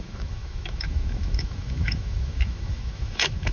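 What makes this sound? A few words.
rifle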